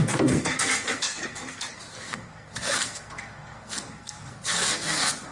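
Scraping and rubbing at the cut edge of a gypsum board, stripping off its wetted paper facing, in several short irregular strokes, strongest at the start and again twice later.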